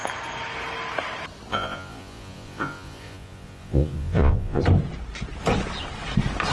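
A person climbing into a car's driver seat: a run of heavy thumps and knocks from the door and seat, starting about three and a half seconds in. Before that there is only a faint steady hiss with a few light clicks.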